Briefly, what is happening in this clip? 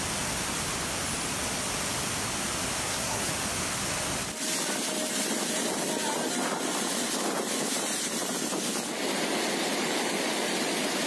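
Fast mountain stream rushing over rocks in white-water rapids, a loud, steady noise.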